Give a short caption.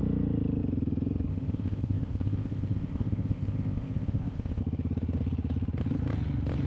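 Yamaha Raptor 700 quad's single-cylinder four-stroke engine running hard, its revs rising and falling again and again as it is ridden along a dirt track.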